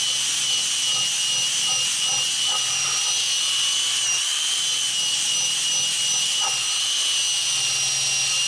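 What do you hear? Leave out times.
Cordless drill spinning a buffing mop against the aluminium body of a Kirby vacuum cleaner, polishing it with metal polish.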